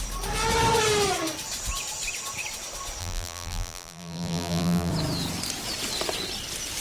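Elephant calls: a high call about half a second in that falls in pitch, then a lower call around four and a half seconds in, with faint bird chirps in between.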